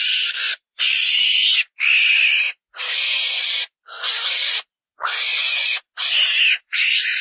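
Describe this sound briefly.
Lure recording of a chồn đèn, a small mongoose, calling.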